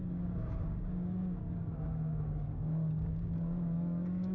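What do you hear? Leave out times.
Mazda MX-5's four-cylinder engine heard from inside the cabin, driven hard on a lap: its revs climb and fall again and again, with sudden jumps in pitch at gear changes, over steady road and tyre rumble.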